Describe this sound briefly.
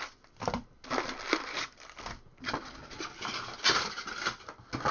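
Wrapped trading-card packs and their cardboard box rustling and crinkling as the packs are handled, lifted out of the box and stacked on the table, with a couple of soft knocks.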